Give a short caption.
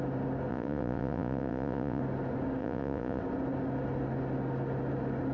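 Steady cockpit drone of a Beechcraft King Air 200's twin PT6 turboprop engines and propellers, with a held low hum, props set full forward for landing.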